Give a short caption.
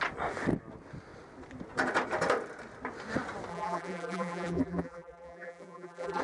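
Indistinct voices talking, with scattered knocks and rattles of gear bumping against the metal of a derelict helicopter's cabin.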